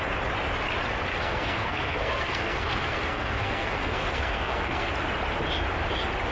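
Shallow mountain creek flowing over rocks: a steady rush of water.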